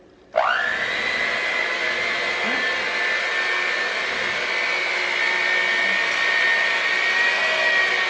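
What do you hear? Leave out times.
Electric hand mixer running with its beaters in a bowl of cake batter, with a steady whine.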